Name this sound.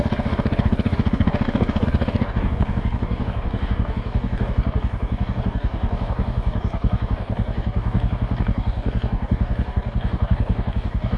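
motorcycle engine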